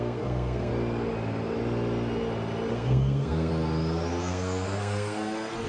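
Turbocharged Nissan 370Z's 3.7-litre V6 doing a wide-open-throttle pull on a chassis dyno. The revs climb steadily with a rising turbo whine that climbs faster in the second half, and there is a brief stumble about three seconds in. The engine has been breaking up under boost, which the crew blames on the spark plugs and coil packs.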